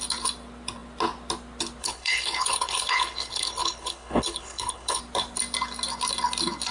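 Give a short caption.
A metal measuring spoon stirring dry spices in a small glass bowl.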